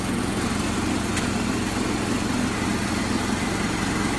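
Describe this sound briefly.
Cub Cadet 1650 garden tractor's single-cylinder Kohler engine running steadily under load with the mower blades engaged, cutting tall grass.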